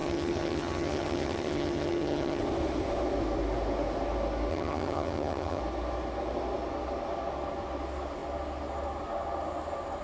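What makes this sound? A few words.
diesel train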